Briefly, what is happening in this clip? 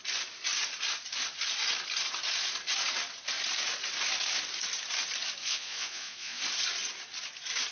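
Dry branches snapping and dry leaves crackling and rustling as twigs are broken off a dead shrub by hand.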